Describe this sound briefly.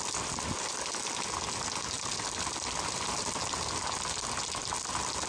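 Heavy rain falling steadily, with a constant rush of gushing water and dense patter.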